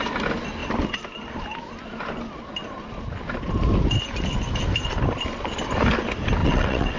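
Mountain bike ridden over loose, rocky ground: tyres crunching on stones and the bike rattling with irregular knocks over the bumps.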